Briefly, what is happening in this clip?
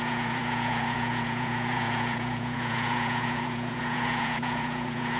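A steady, unchanging mechanical drone: a constant low hum with fainter higher whirring bands, like an engine or motor running evenly.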